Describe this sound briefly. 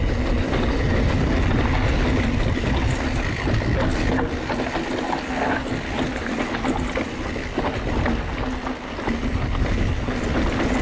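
Mountain bike descending a dirt and gravel singletrack: tyres crunching over the loose surface and the bike rattling and knocking over bumps, with constant wind rushing over the camera microphone.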